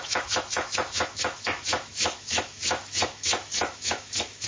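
Kitchen knife rapidly slicing napa cabbage stems on a plastic cutting board, an even run of about four or five strokes a second that stops just before the end.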